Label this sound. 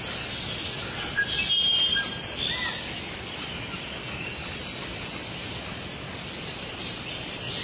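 bird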